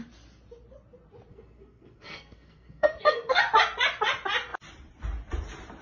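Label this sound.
laughter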